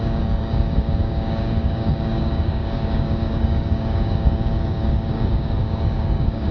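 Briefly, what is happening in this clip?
Aprilia Classic 50 moped's small two-stroke engine running steadily at cruising speed, about 45 km/h. Its pitch shifts slightly a few times, over a constant low rush of wind and road noise.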